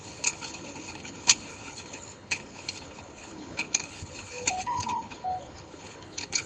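Sparse metallic clicks and ticks of a hand tap and its steel wrench being turned in a freshly cut M12×1.25 thread in a truck engine.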